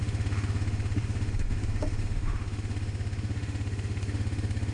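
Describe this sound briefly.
ATV engine running steadily at idle.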